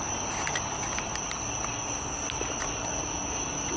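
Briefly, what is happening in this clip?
Steady high-pitched trilling of a night-insect chorus, with scattered light footsteps and clicks on pavement.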